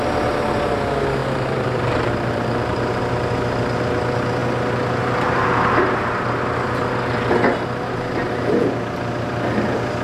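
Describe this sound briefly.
JCB telehandler's diesel engine running under varying load, its pitch shifting a few times.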